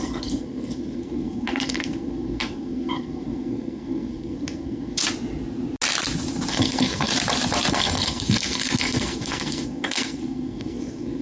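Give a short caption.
Hazelnuts and pistachios being scattered by hand over a parchment-lined tray of melted chocolate: irregular small clicks and short rustles of nuts and parchment paper, in several bursts, over a steady low hum.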